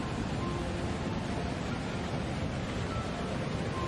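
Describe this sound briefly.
Wide waterfall in heavy flow, water pouring over a broad rock ledge: a loud, steady rushing of falling water, with a few faint short tones scattered through it.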